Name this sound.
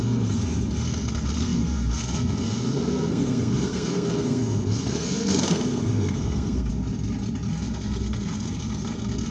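car engine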